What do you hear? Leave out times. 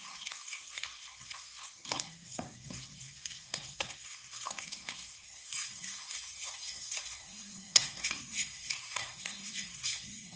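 A utensil stirring a wet batter of crispy-fry breading mix, flour and water in a bowl, with irregular clicks and scrapes against the bowl.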